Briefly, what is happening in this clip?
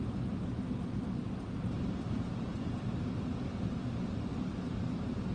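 Steady rumble of road and engine noise from a car travelling on an expressway, heard from inside the moving car.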